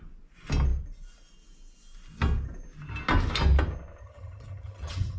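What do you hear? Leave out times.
Snowmobile skid rails being handled on a workbench: the stock rail is lifted and laid against the aftermarket rail, giving a series of knocks and scrapes.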